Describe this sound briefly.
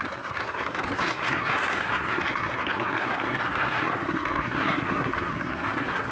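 Steady wind rushing over the microphone with road and engine noise from a moving vehicle.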